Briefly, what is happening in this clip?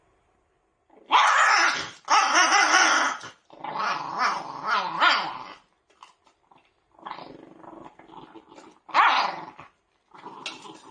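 Shiba Inu puppy growling over its food bowl, the sign of food guarding.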